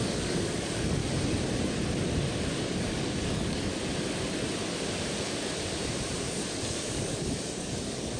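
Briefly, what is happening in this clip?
Sea surf breaking and washing up a sandy beach: a steady rush of waves, with some wind on the microphone.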